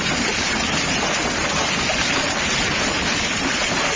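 Hailstorm: hailstones and heavy rain pelting down in a steady, dense wash of noise that cuts off suddenly near the end.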